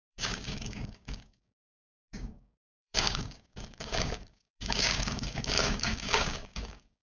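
Clear plastic cello wrapper of a trading-card pack crinkling and tearing as it is pulled open by hand, in several short bursts that stop about seven seconds in.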